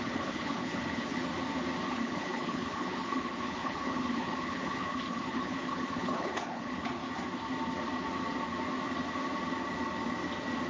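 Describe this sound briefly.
Mantis shrimp deep-frying in a wok of hot oil.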